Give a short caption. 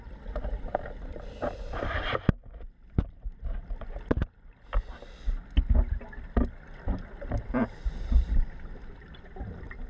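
Scuba divers breathing through regulators underwater.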